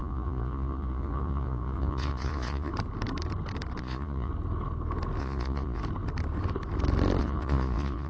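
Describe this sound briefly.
Off-road vehicle's engine running steadily while driving a rutted dirt trail, with scattered knocks and rattles from the bumps and a few louder swells.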